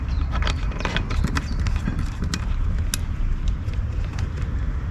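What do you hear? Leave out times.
Scattered light clicks and scrapes of a small hand tool working at the metal bulb socket of a Vespa PX rear turn-indicator lamp, over a steady low rumble.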